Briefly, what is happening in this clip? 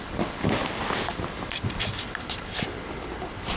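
Blue-fronted Amazon parrot attacking a plastic bottle on bedding: scuffling and rustling.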